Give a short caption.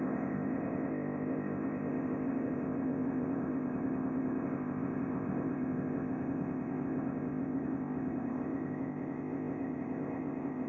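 Airbus A320's twin jet engines at climb power, heard inside the passenger cabin as a steady drone: a constant low hum with a few steady tones over a rushing air noise, unchanging throughout.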